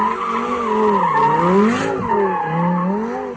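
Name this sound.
sports car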